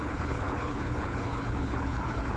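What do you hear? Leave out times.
MTR M-train electric multiple unit running at speed through an underground tunnel: a steady, unbroken rumble of wheels on rail with a faint steady tone running through it.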